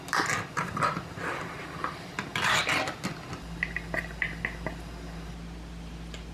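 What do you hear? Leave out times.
Kitchen prep sounds.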